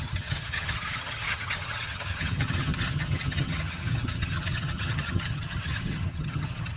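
Footsteps crunching through snow on a wooden footbridge, many short irregular crunches, over a steady low rumble that grows louder about two and a half seconds in.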